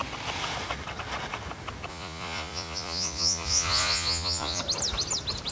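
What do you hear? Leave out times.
Small birds chirping.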